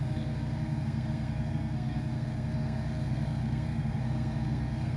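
An engine idling steadily with an even, low, rapid pulse and no change in speed.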